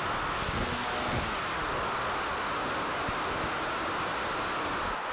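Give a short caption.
Steady rushing noise of airflow and motor picked up in flight by an electric model plane's onboard FPV audio.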